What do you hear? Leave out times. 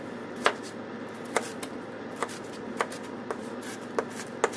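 Misen chef's knife chopping a red bell pepper on a plastic cutting board.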